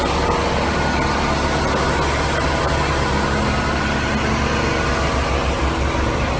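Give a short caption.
Heavy diesel construction machinery running steadily: a loud, even engine drone with a deep low hum that holds without change.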